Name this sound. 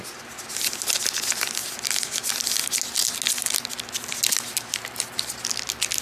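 card pack wrapper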